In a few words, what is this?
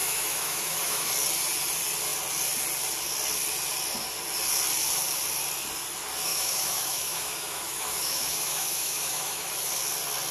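sheep shears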